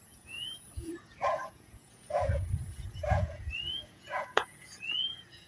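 Several short dog barks, faint and spaced about a second apart, with a few short rising bird chirps between them.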